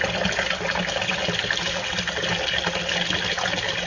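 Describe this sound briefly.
Small DC motor driving a homemade PVC-pipe water-jet thruster held in a basin of water: gushing, splashing water over a steady motor hum.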